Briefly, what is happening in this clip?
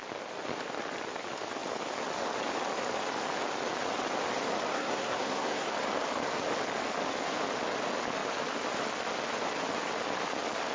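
Heavy storm rain pelting the nylon tarp overhead and the leaf-covered forest floor.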